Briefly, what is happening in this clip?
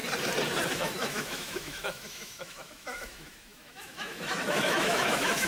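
Studio audience laughing in two waves.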